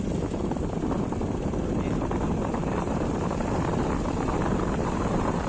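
Steady wind rush buffeting the microphone, mixed with the running noise of the vehicle carrying it along a road.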